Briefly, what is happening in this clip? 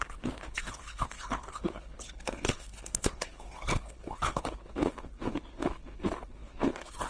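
Thin balloon ice being bitten and chewed, with dense, irregular crunching and crackling of brittle ice throughout.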